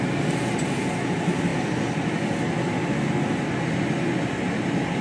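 Steady low running noise of a passenger train in motion, heard from inside the carriage.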